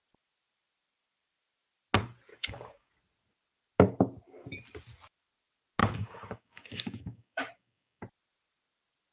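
A few irregular knocks and thumps with some handling noise close to a desk microphone, starting about one and a half seconds in.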